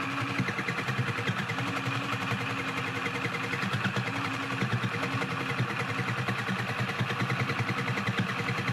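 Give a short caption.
Battery-powered Sew Cool toy sewing machine running continuously, its needle mechanism making a rapid, even clatter over a steady motor hum as fabric is fed through.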